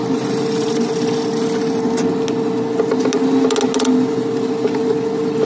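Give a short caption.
A steel knife blank handled and shifted on a wooden workbench board: light rubbing.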